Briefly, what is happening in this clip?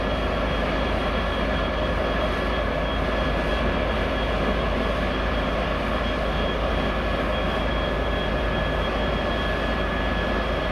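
2TE25K "Peresvet" two-section diesel-electric freight locomotive standing with its diesel engines running: a steady drone with a steady high-pitched whine over it.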